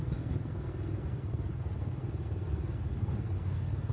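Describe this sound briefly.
Motorbike engines running at low road speed: a steady low drone with road noise and a light rattle now and then.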